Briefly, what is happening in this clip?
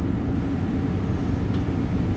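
SEPTA M4 subway car pulling out of a station, heard from inside the car: a steady rumble of wheels and running gear that grows slowly louder as it gathers speed, with a few light clicks.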